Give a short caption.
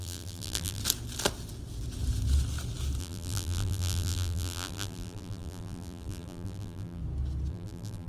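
A parcel being cut open with scissors, its packaging torn and crinkled by hand.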